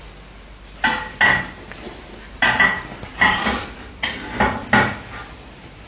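Stainless steel cooking pot clanking and clattering as things are handled in it: a run of about eight sharp metal knocks, several ringing briefly, starting a little over half a second in and stopping about four and a half seconds in.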